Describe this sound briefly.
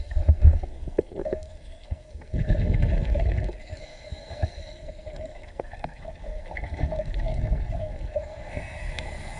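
Bubbles from a scuba diver's regulator exhaust, heard underwater.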